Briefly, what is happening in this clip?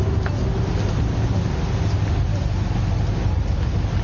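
Car engines running at a standstill with a steady low rumble.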